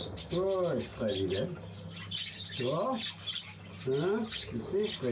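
Many budgerigars chattering and squawking without a break. About five short, wordless rising-and-falling sounds from a man's voice come at intervals over it.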